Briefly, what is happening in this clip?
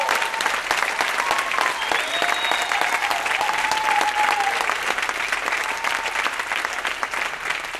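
Theatre audience applauding.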